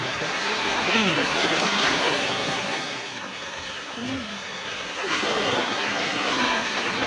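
Sea waves washing onto the shore: a steady rush of surf that swells, eases about halfway through, and swells again.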